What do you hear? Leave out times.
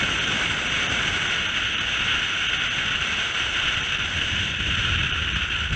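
Steady wind rush and road noise at highway speed, picked up by a camera mounted on the outside of a moving car.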